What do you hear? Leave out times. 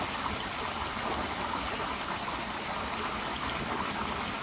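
A small stream of rainwater runoff trickling and splashing down an earth bank on its way under a dirt road. The sound is a steady rush of running water.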